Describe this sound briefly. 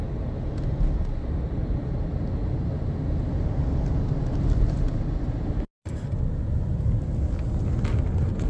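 Steady low rumble of a car driving, road and engine noise heard from inside the cabin.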